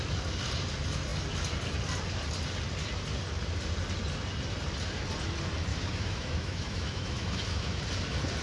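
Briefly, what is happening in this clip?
Light rain falling on a wet street: a steady hiss of drops over a low rumble.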